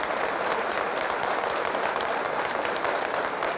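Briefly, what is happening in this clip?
Sustained applause from a large gathering of people clapping, dense and steady.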